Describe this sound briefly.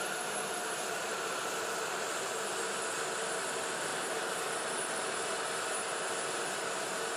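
MD 902 Explorer helicopter running on the ground with its rotor turning.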